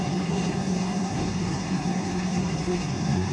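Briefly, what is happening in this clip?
Engine driving a circular sawmill blade.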